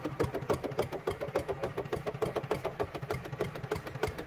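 Small engine chugging steadily, an even run of about five or six beats a second at an idle-like pace.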